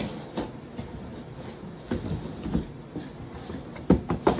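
Folding electric bike being unpacked from its cardboard box: irregular knocks, scrapes and rustles of cardboard and packing, with a quick run of louder knocks near the end.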